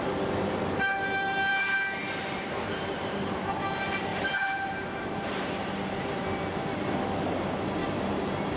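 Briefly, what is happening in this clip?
Six-axis industrial robot cell cutting and finishing a car dashboard.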